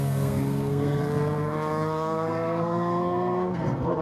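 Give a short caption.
Motorcycles riding past in a continuous procession, engines running.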